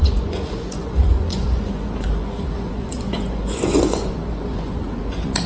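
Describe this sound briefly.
Close-miked eating of chaat: a steel spoon clicks against glass bowls about half a dozen times as food is scooped, with chewing in between.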